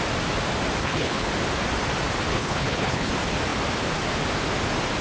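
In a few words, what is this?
static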